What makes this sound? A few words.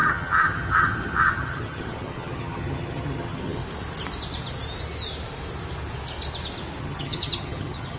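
insect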